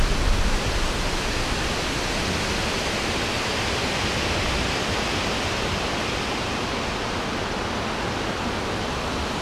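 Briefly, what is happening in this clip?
Steady outdoor hiss of wind against the microphone.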